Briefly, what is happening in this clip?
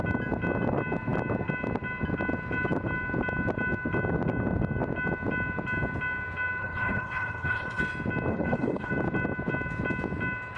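Tank cars of a freight train rolling past: a steady rumble and clatter of wheels on the rails, with a steady high-pitched squeal held over it.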